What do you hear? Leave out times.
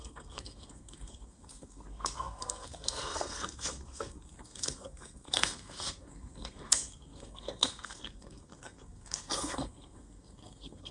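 A person biting and chewing chicken and rice eaten by hand, with many sharp mouth clicks.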